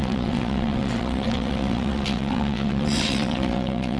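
Steady low hum and rumble inside a JR West 103 series 3500-subseries electric train car, with a brief hiss of air about two and a half seconds in.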